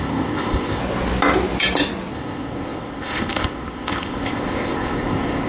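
A ceramic plate being set down on a countertop: three sharp clinks in quick succession about a second in, then a few faint clicks, over a steady low hum.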